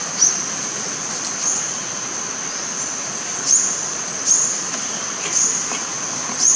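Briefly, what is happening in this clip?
Steady, high-pitched drone of forest insects.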